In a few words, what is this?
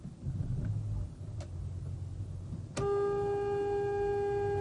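car horn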